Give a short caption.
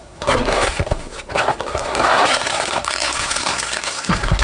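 Packaging being handled: clear plastic wrap crinkling and cardboard inserts rustling, scraping and being folded, with scattered clicks and snaps. It starts after a brief near-silent moment.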